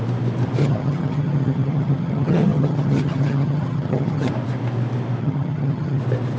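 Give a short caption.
A kitchen knife scoring raw beef on a cutting board, with knocks of the blade and meat against the board.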